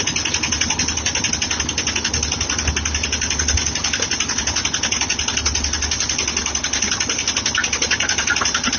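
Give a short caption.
Horizontal boring rig cutting a 500 mm bore under a road, its bore head turning in the exit hole: a fast, even mechanical clatter over a low engine hum.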